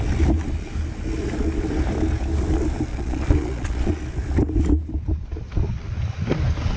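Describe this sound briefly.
A mountain bike descending a rocky dirt singletrack: tyres rumbling over dirt and stones, wind buffeting the camera microphone, and several sharp knocks as the bike hits bumps.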